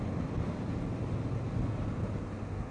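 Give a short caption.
Steady road and wind noise of a moving vehicle at speed. It gets a little louder.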